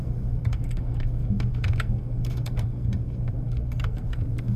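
Typing on a computer keyboard: irregular runs of key clicks as a line of code is entered, over a steady low hum.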